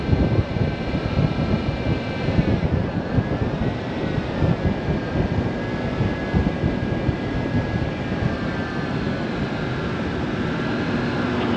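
Car driving: low road rumble under a steady high whine of several tones that dip in pitch together about three seconds in and come back up.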